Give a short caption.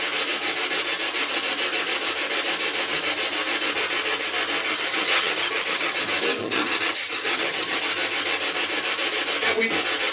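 Spirit box radio sweeping through stations: a steady, loud rush of static.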